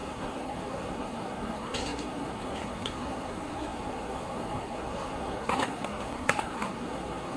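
A few light clicks and taps over a steady low hiss: a couple about two and three seconds in, then a tighter cluster of louder ones near the end.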